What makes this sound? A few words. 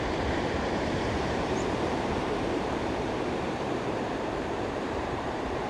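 surf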